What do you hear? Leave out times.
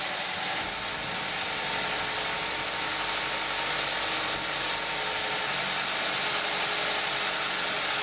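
Nissan Micra K11 four-cylinder petrol engine, heard with the bonnet open, starting on its original HT leads.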